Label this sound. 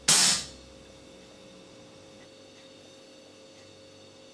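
air rifle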